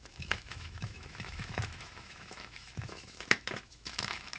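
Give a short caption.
Hands crushing and crumbling soft blocks of gym chalk into powder: irregular crunching and crackling, with sharp little snaps as pieces break.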